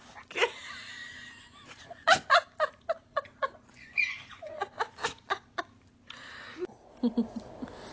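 A baby laughing in short, repeated bursts of giggles.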